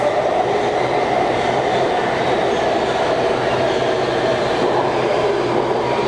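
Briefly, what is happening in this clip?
Interior running noise of an Alstom Metropolis driverless metro train in a tunnel: a steady rumble with a wavering whine.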